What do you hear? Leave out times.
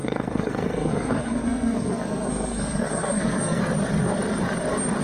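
AgustaWestland AW139 helicopter approaching and landing.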